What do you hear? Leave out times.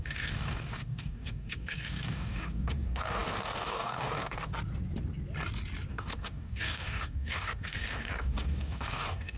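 Steel trowel scraping and tapping on wet cement mortar along a tiled edge.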